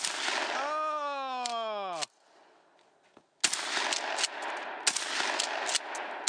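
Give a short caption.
Gunfire.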